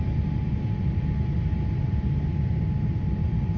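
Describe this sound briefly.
Boeing 787-8 cabin noise in flight on approach: a steady, loud roar of airflow and engines with a deep rumble.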